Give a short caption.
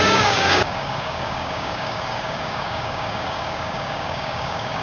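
Heavy diesel tractor-unit engine working a loaded truck through deep mud, its pitch rising and falling with the revs.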